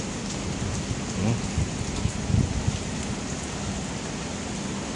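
Steady rain hiss during a thunderstorm, with brief low rumbles about one and a half and two and a half seconds in.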